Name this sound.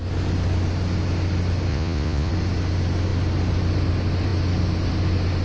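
engine room machinery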